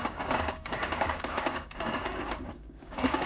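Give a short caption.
Power cord being pulled out of a Hoover Celebrity canister vacuum's cord-rewind reel, the reel giving a rapid clicking rattle.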